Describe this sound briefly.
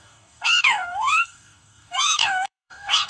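A parrot calling over and over.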